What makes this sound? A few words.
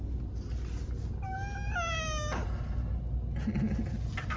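cat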